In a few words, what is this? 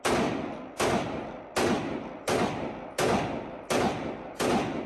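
rifle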